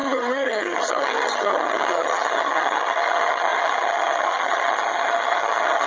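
Steady arena crowd noise from a basketball broadcast, heard through a TV speaker, with a man's voice over it fading out in the first two seconds.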